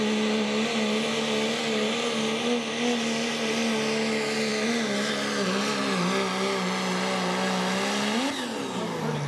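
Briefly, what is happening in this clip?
Diesel engine of a Dodge Ram 4x4 pulling truck at full throttle dragging a weight-transfer sled.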